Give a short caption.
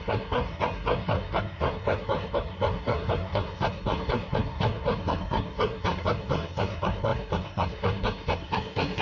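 A Baldwin-built USATC S160 2-8-0 steam locomotive working hard up a gradient, its two-cylinder exhaust beating in a quick, even chuffing rhythm that grows louder as it approaches.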